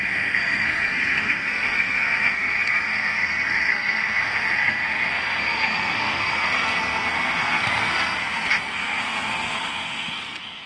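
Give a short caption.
HO-scale model diesel locomotives running, giving a steady diesel engine drone.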